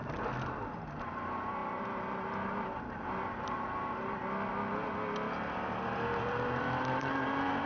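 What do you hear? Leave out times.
1985 Porsche 911 Carrera's air-cooled flat-six engine heard from inside the cabin under hard driving on an autocross course. Its pitch climbs in long pulls and drops sharply several times as the driver lifts or shifts, with scattered sharp clicks over the engine.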